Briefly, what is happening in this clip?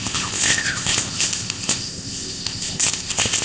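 Caught wild red-whiskered bulbuls fluttering in a woven bamboo cage, with scattered rustling and light knocks.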